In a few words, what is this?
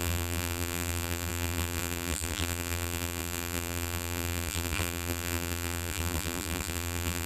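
MP3 player buttons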